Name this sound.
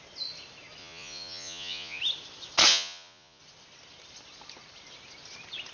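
gunshot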